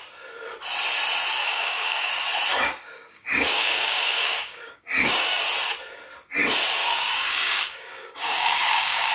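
A man's forceful hissing breaths, blown out through the teeth, about six of them, each lasting one to two seconds with short pauses between.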